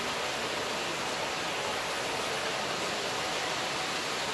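Steady, even background noise of a large indoor hall, like ventilation hiss, with no distinct sounds standing out.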